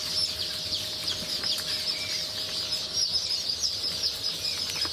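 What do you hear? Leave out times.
Many chicks peeping together in a dense, steady chorus of short, high, falling notes.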